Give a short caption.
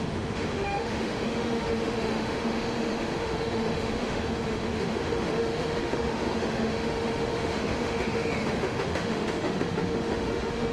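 Coal hopper cars of a long freight train rolling past, their steel wheels clicking over the rail joints in a continuous rumble, with a steady droning tone underneath.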